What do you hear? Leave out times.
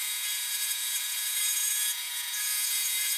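An end mill on a milling machine cutting flats into a round part, a steady scraping cutting noise with steady whine tones from the machine.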